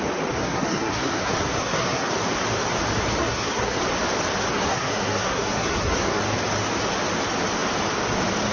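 Shallow river water rushing over a low weir and rapids, a steady wash of noise. A low steady hum joins near the end.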